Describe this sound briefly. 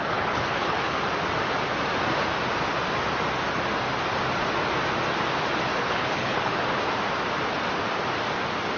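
Steady, even rushing noise with no distinct calls, knocks or other events.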